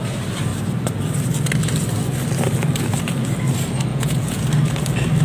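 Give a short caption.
Dried mud chunks crunching and crackling as a hand squeezes and crumbles them, with scattered small cracks. The mud is a little damp inside, so it breaks with difficulty.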